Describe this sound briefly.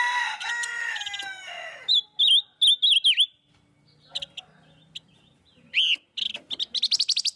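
Silver-eared mesia (pancawarna) singing in repeated bouts of short, quick whistled phrases.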